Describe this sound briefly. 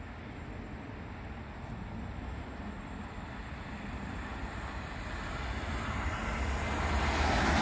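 GWR Class 802 intercity train passing at speed.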